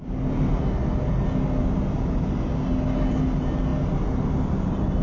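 Steady low rumble of city street noise with a faint hum, starting abruptly a moment in.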